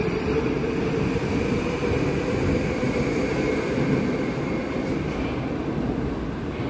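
Moscow Metro train running through a station: a steady rumble of wheels on rail with the whine of its electric traction motors, rising slightly and then holding level.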